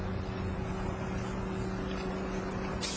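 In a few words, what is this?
background noise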